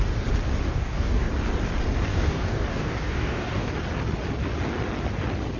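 Steady low rumbling wind ambience, a hiss of wind-like noise over a deep rumble, with no distinct events.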